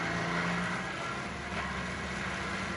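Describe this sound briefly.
Tractor diesel engine driving a forestry mulcher, its rotor grinding roots and soil.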